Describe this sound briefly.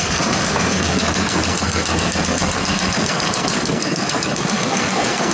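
Diesel engine of a Mitsubishi Fuso dump truck running steadily while the truck raises its tipper bed.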